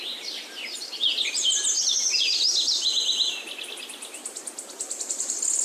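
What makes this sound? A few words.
birds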